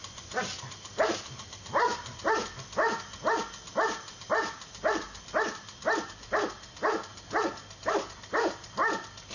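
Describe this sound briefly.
A Doberman barking at a lawn sprinkler's spray.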